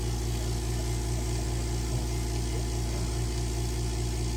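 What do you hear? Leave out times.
Vevor electric milking machine's vacuum pump running with a steady hum and a fast, even flutter.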